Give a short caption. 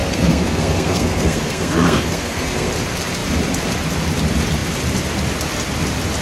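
Heavy rain falling steadily on flooded pavement, with a low rumble of thunder through most of it.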